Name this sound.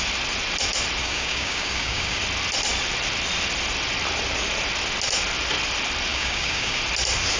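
computer mouse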